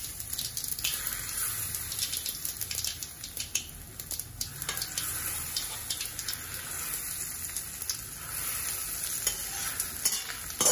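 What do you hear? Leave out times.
Hot sesame-oil tempering of mustard seeds sizzling as it is poured from a kadai over chopped raw mango for pickle. A spatula scrapes and knocks against the pan.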